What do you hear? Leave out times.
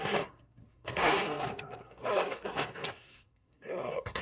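A person voicing a wrestler's pain in bursts of grunts and groans, ending in a drawn-out groan that slides in pitch.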